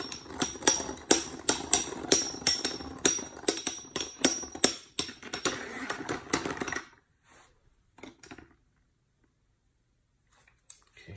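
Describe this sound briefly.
Two metal-wheeled Beyblade spinning tops whirring across a clear plastic stadium.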